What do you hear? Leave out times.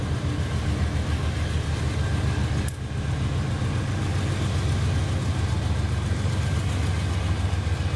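GE ES43BBi diesel-electric locomotives of a freight train running past, a steady deep engine rumble that grows louder as the units come alongside.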